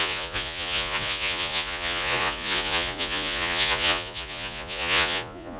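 A set of double-six dominoes being shuffled face down by hand on a wooden table, the shake before a hand of 42: a dense clatter of tiles clicking and sliding against each other. It stops shortly before the end.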